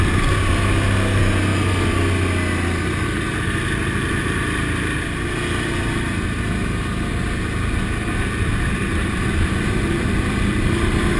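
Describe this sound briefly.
Motorcycle engine running at low road speed, heard from on board.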